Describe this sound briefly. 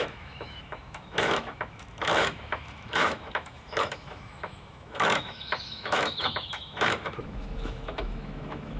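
Cordless drill fixing ash cladding boards to a timber frame: about a dozen short, sharp bursts spread irregularly.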